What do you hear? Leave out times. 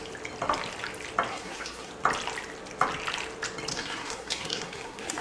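Hands squishing and turning raw chicken pieces in beaten egg in a bowl: wet squelches and sloshes.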